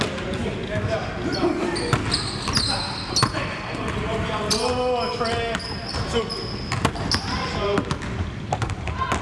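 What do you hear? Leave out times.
A basketball dribbled on a hardwood gym floor, with many sharp bounces throughout, mixed with short high sneaker squeaks from players moving on the court.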